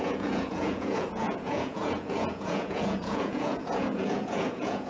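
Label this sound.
gas torch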